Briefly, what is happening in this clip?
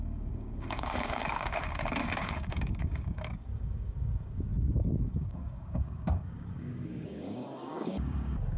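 Glass face and plastic case of a wall clock cracking and shattering under a car tyre.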